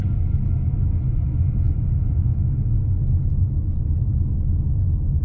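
Steady low road and engine rumble of a Toyota car driving along, heard inside its cabin.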